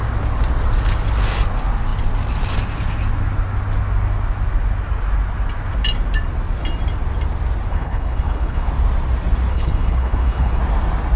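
Tent poles clinking and clicking as their sections are handled and fitted together, a few sharp clinks about six to seven seconds in and one near ten seconds. Under them, a steady low rumble of road traffic.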